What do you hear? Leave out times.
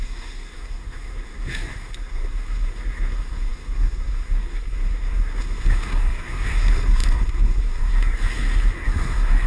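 Wind rumbling over a moving action camera's microphone during a fast run down a ski slope.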